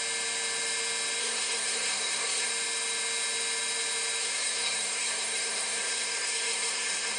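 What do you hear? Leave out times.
Rotor of a Boeing 737 model 314 vertical gyroscope spinning under power: a steady whine made of several high tones at once.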